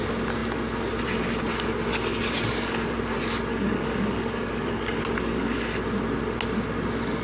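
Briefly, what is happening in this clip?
A steady low hum runs throughout.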